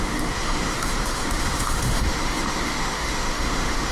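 Typing on a computer keyboard: a scatter of light, irregular key clicks as a login email and password are entered.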